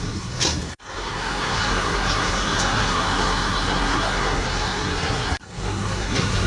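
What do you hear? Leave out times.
Hindustan 80 tractor's diesel engine running, speeding up and slowing so that its pitch rises and falls, with a few abrupt breaks.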